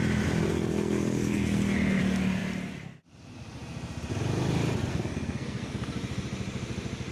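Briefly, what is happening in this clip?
Motorcycle engine running, its revs rising and falling a few times.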